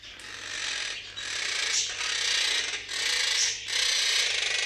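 Wild-caught green monk parakeets growling: harsh, hissing calls in runs of about a second with short breaks between. It is their defensive growl, kept up because they will not tolerate a person in the room.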